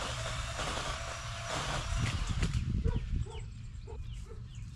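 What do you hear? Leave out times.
Battery-powered DeWalt 20V pole saw cutting a tree limb.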